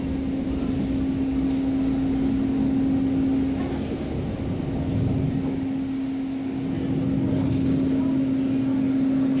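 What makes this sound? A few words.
boat engine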